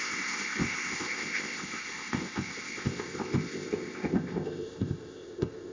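Shisha water pipe bubbling as two people draw smoke through it: an irregular low gurgle with a rushing hiss over it. The hiss drops away about four and a half seconds in, while the bubbling runs on more weakly.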